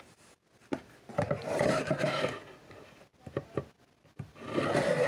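A large plastic bottle being handled on a wooden tabletop: scattered knocks and rubbing, busiest about one and a half seconds in and again near the end.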